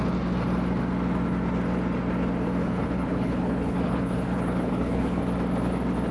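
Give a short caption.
Wood chipper's gasoline engine running steadily with a popping carburetor, the sign of a mixture that is too rich.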